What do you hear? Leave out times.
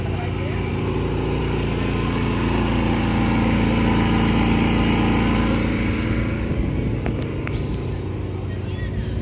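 Steady low hum of a running engine, with people talking in the background.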